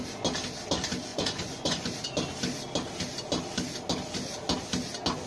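Metal spatula striking and scraping a wok about twice a second as noodles are stir-fried and tossed over a high gas flame, over a steady hiss of sizzling.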